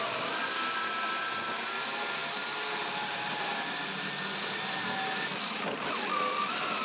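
Skil corded jigsaw running steadily as its reciprocating blade cuts through old plywood, with a faint motor whine over the blade's rasp that dips briefly about five and a half seconds in.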